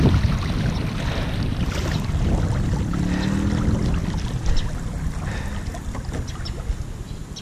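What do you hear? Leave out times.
Paddle strokes and water rushing past a Dolphin Capri 10 sit-on-top kayak at speed, with wind on the microphone.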